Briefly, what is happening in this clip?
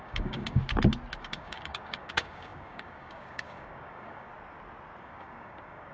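Hand-held PVC pipe cutter biting into half-inch PVC pipe.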